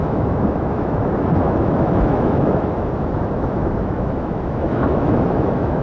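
Small waves breaking and washing up onto a sandy beach: a steady rush of surf that swells and eases gently, with wind rumbling on the microphone.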